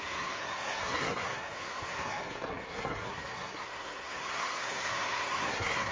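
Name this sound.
propane torch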